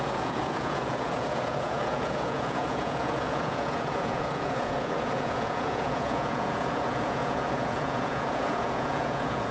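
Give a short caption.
Grape destemmer running with its hopper auger turning.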